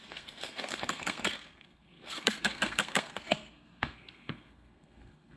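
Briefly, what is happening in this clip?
Bicycle parts, a training wheel among them, being handled and fitted by hand: scrapes, clicks and knocks of metal and plastic.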